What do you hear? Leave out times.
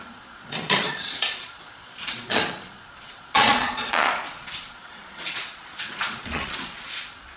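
Cookware clatter: steel pots, lids and utensils knocked and set down on a gas hob, a string of irregular sharp clanks and knocks, a few ringing briefly.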